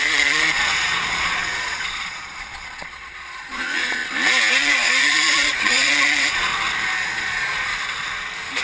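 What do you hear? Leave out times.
Honda CR250 two-stroke motocross bike's engine revving hard and backing off again and again as it is ridden around a dirt track, its pitch climbing and falling with the throttle, with quieter off-throttle stretches. It is heard close up from the rider's helmet.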